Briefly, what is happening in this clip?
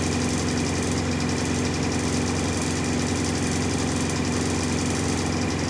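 Single-deck bus's diesel engine idling steadily, heard from inside the passenger saloon, with the body and fittings rattling along with it.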